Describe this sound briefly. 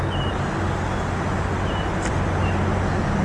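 Steady rushing noise of a bicycle moving along a gravel towpath, with wind on the microphone, and birds chirping briefly several times over it.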